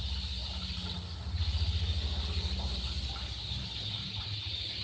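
Linguiça sausage frying in a pot, a steady sizzling hiss over a low rumble. The sound cuts out for a moment near the end.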